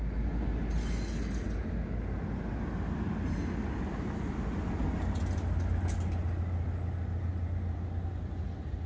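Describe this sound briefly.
Railway locomotive running close by.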